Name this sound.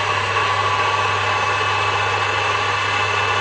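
lathe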